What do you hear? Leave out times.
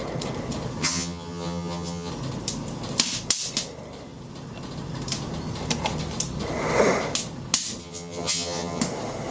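Irregular sharp clicks and light metallic taps over a steady low hum, from a steel locking-pliers-clamped aluminium grip-weight mould being worked under a bottom-pour lead melting pot while molten lead is poured.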